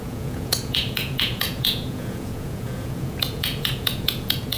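Two quick runs of sharp clicks, about five a second, made by a person: about six starting about half a second in, then about nine more starting around three and a half seconds in.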